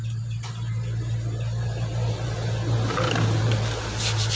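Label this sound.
scrub brush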